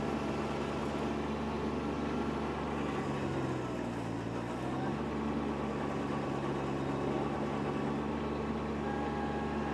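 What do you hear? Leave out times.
Kubota B2601 compact tractor's diesel engine running steadily, driving a Woodland Mills WG24 PTO stump grinder as its cutting wheel grinds into a stump.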